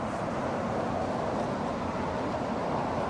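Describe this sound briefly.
Steady road traffic noise: an even, continuous rumble with no distinct events.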